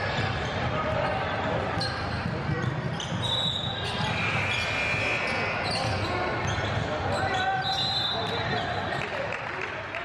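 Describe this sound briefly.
A basketball dribbling and bouncing on a hardwood gym floor, with the chatter of players and spectators in a large gym throughout.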